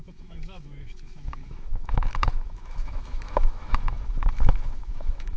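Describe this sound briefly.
Skis running and scraping through snow, with wind rushing over the body-mounted camera's microphone and frequent sharp knocks and thumps from the skiing.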